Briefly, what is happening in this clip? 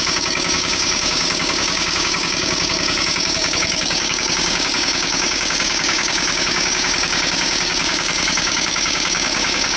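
Mahindra Yuvraj 215 tractor's single-cylinder diesel engine running steadily with a rapid, even firing beat, under load as it pulls an inter-row cultivator through the soil.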